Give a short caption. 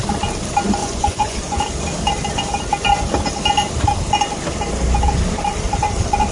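A flock of sheep on the move with small bells clinking irregularly throughout, many short same-pitched rings, over a low rumble.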